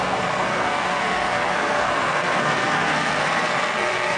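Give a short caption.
Takeuchi FR-series zero-tail-swing mini excavator's diesel engine running steadily while the machine slews and works its boom and bucket.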